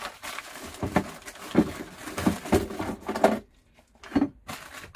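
Packaging crinkling and rustling as it is handled, in two stretches with a short pause about three seconds in.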